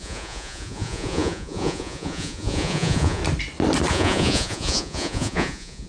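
Sewing machine stitching cotton fabric, run in uneven stretches while the cloth is fed and shifted under the needle, loudest about four seconds in.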